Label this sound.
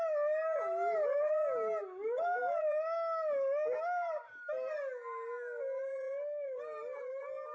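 dog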